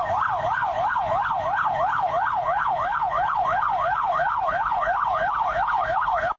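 Emergency vehicle siren in a fast yelp, its pitch rising and falling about four times a second, loud and steady, then cut off suddenly near the end.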